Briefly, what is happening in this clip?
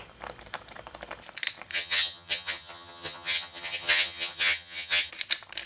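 Thick rice porridge boiling in a stainless steel pan, its bubbles popping and plopping in a rapid run of crackling clicks.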